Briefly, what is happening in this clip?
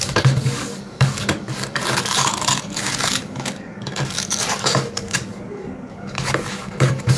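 Scattered clicks, taps and short scrapes of fingers working at a plastic mop plate and its cloth mop pad on a stone countertop, as the pad is worked loose.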